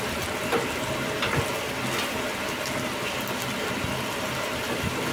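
Sugar syrup with raw mango pieces bubbling steadily in a kadai while a wooden spatula stirs, with a few soft knocks of the spatula against the pan.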